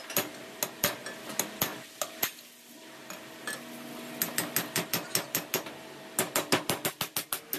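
Hammer strikes on the steel mounting bracket of a refrigerator compressor shell, metal on metal, straightening it. Sharp blows come irregularly at first, pause briefly around three seconds in, then return in a steadier run that quickens near the end.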